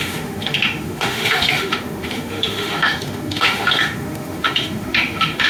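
Stainless steel skimmer ladle clinking and scraping against a metal wok as it is stirred through oil that is still heating for deep-frying, in irregular short strokes with two sharper knocks.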